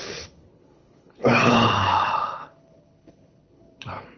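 A man's heavy sigh of disgust: a short hissing breath at the start, then about a second and a half in a long, loud breath out with some voice in it.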